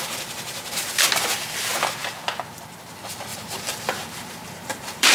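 Brown paper rustling and rubbing over a glass pane as a spot is wiped off it: faint scattered rustles and light taps, then a loud, continuous rustle starting near the end.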